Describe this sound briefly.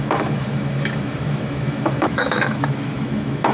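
Ceramic bowls and small dishes clinking and knocking as they are handled and set down.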